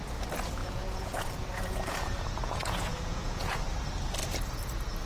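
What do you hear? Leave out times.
Footsteps on creek-bank gravel.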